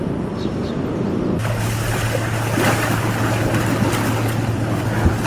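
Wind and surf noise with a low steady boat-engine hum. About one and a half seconds in it changes to wind and floodwater noise with a steadier low hum. A couple of sharp knocks come near the end.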